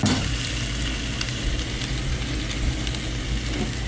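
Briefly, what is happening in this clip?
Pork chops sizzling on the hot grill plate of a Ninja Foodi indoor grill.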